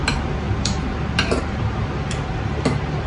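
Spoon and fork clicking and scraping against a ceramic plate while food is scooped, about six sharp clinks spaced irregularly over a low steady hum.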